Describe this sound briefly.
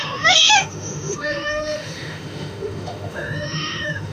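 Cat meowing in several short, high-pitched mews.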